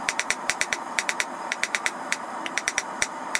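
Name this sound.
hammer on anvil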